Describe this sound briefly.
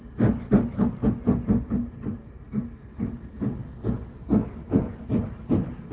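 BR Standard Class 4 steam locomotive working hard as it pulls away with a train.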